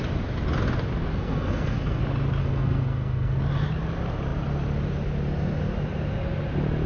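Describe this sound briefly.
Street traffic: motor vehicles running and passing.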